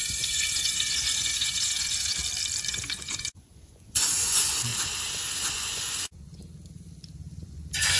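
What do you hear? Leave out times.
Raw chicken pieces frying in hot oil in a frying pan over a wood fire, a steady sizzle.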